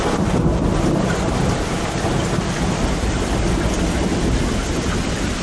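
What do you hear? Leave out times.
Heavy rain pouring down with rumbling thunder.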